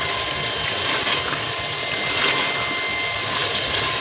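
Chicken masala sizzling steadily in a metal pot while a spatula stirs it, with a few faint scrapes of the spatula against the pot.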